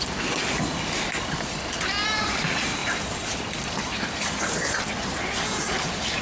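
A cat meows once, about one and a half seconds in, in a short rising-and-falling call. Two sharp clicks come before it, the second being the loudest sound.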